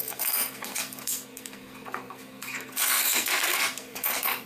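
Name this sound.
cordless drill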